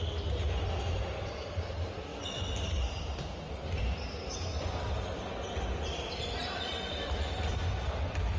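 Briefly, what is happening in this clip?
Handball game sounds in a large hall with reverberation: the ball bouncing on the wooden court, athletic shoes squeaking, and players' voices calling out. Short high squeaks come and go.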